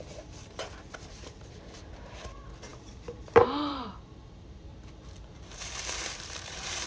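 A small cardboard gift box being handled and opened: light taps and rustles, then a sudden snap with a brief squeak about halfway through as the lid comes off. Near the end comes a second of paper crinkling as tissue paper is pulled out of the box.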